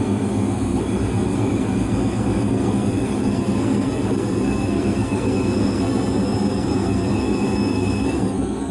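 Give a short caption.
Arçelik 5083 front-loading washing machine in an intermediate spin: the motor's high whine climbs slightly.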